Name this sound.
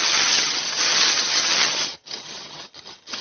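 plastic bag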